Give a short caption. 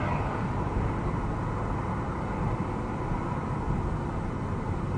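Steady engine and road noise inside a moving car, heard through the dash cam's built-in microphone.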